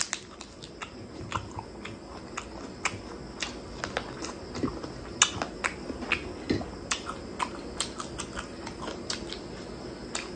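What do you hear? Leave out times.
Close-miked chewing and wet mouth sounds of a person eating chicken heart, liver and gizzard curry with rice by hand, with many short smacks and clicks as she chews.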